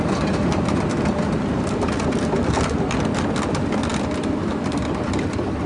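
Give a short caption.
Komatsu PC200 excavator's six-cylinder diesel engine idling steadily.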